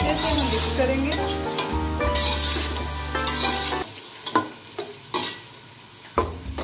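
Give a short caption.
Peas, tomato and spice powders frying in oil in an aluminium pot with a light sizzle, stirred with a metal slotted spoon that scrapes and knocks against the pot.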